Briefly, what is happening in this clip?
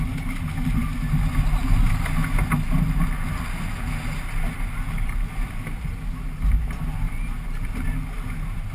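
Steady low rumble and wind noise on the microphone aboard a small fishing boat at sea.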